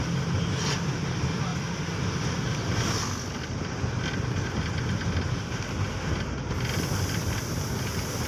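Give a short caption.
Steady road and wind noise heard from inside a moving vehicle.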